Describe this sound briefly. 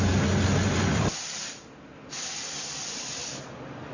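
Air suspension on a 1956 Chevrolet truck hissing in a string of short bursts as its valves let air through to change the ride height, over a low steady hum.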